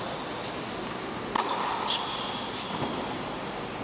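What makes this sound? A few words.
tennis ball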